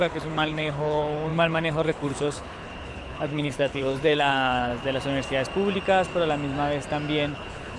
Cl., Bogotá, Colombia - Manifestación social Contra Enrique Peñalosa
En Bogotá la ciudad se moviliza en contra del gobierno de Enrique Peñalosa, la situación de crisis de las universidades públicas, la deficiencia del sistema de transporte.
Zoom H6, Mic XY - 120 Grados